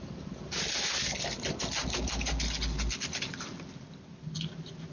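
Plastic cling wrap being handled and crumpled: a dense run of crinkling crackles starting about a second in and lasting about two seconds, with a few fainter crackles near the end.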